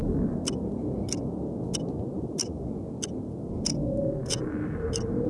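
Regular ticking, about three ticks every two seconds, over a steady low rumble. A faint hum rises about four seconds in.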